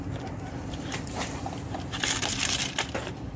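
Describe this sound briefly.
Knife work on a freshly caught fish.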